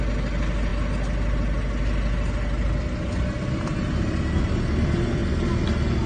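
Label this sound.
horse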